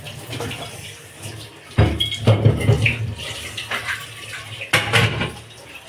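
Chicken pieces frying in hot oil, sizzling steadily, with louder surges about two seconds in and again near five seconds.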